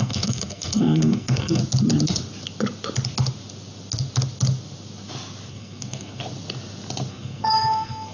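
Typing on a computer keyboard: rapid keystrokes for about five seconds, then a few scattered clicks.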